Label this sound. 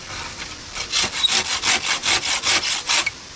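hand saw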